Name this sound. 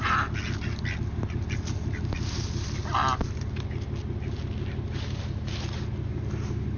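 duck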